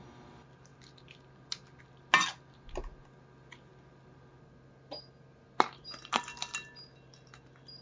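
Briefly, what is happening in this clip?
Straining noodles with a stainless mesh strainer: scattered sharp clinks of metal against a glass bowl of ice water and a pot, with dripping and splashing water. A faint steady hum runs underneath.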